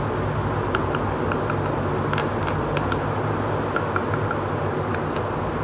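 Light, sharp plastic clicks and taps, about a dozen scattered over four seconds, as a small plastic toy perfume bottle is handled, over a steady low background hum.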